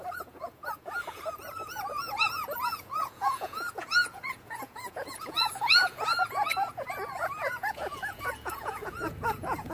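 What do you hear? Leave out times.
A litter of young labradoodle puppies whimpering and yipping, many short high cries overlapping, with a few sharp knocks in between.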